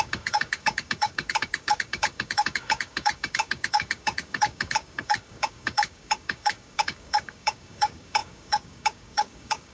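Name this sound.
hazard flasher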